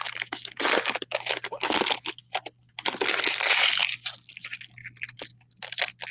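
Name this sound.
foil wrapper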